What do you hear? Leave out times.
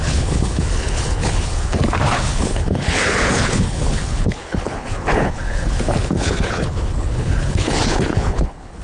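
Gloved hands digging through and turning over a loose potting mix of peat moss, perlite and compost in a plastic tub: a continuous rustle and scrape of the mix, full of small crunches and knocks against the tub.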